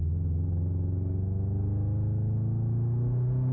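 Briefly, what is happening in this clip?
Turbocharged EJ25 flat-four engine of a roughly 500 hp Subaru WRX heard from inside the cabin.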